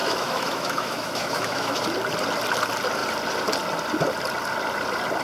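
Water rushing and splashing along the side of a boat, with a black marlin held on the surface right beside the hull.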